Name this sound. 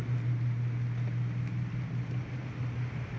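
motor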